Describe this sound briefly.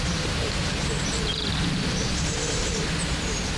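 Outdoor ambience.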